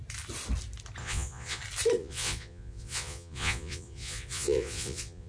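Soft plush toy rings rustling and scuffing as they are handled and held over a small dog's snout, with a series of short scratchy bursts. A brief low tone sounds about every two and a half seconds.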